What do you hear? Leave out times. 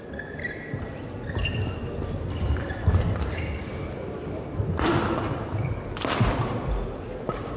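Badminton rally: rackets striking a shuttlecock with short sharp cracks, about half a dozen hits at irregular intervals.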